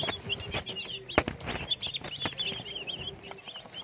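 A brood of day-old white broiler chicks peeping continuously in short, high chirps. A single sharp click sounds about one and a half seconds in.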